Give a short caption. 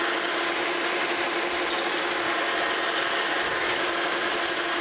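Monarch Model K metal lathe running under power while a cutting tool, fed in by hand, turns a shoulder into a steel arbor. The sound is steady and unchanging: an even hiss of cutting with a few held tones from the machine.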